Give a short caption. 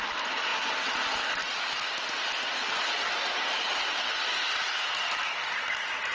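Garden-scale model train running along its track, heard from on board.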